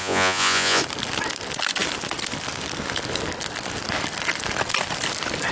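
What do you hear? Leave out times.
Dry kindling crinkling and snapping as a campfire is started: irregular rustles with sharp cracks.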